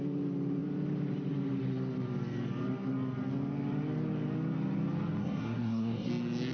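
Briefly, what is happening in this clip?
Race car engines running hard on an ice-race track, several at once, their pitch rising and falling as cars accelerate and pass.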